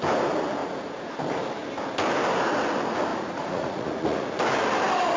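Heavy slams of wrestlers' bodies and feet on a wrestling ring's mat, about four in five seconds, the loudest about two seconds in, each ringing on through the hall.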